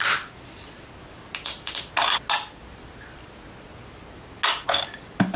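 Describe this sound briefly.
Close-up ASMR handling of skincare products: plastic bottles, pumps and caps clicking and tapping.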